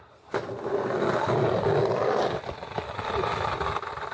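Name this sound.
skateboard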